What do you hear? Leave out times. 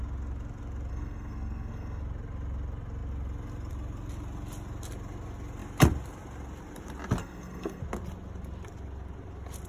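Nissan Pathfinder idling with a steady low rumble.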